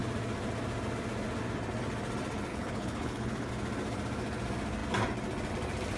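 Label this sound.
machine hum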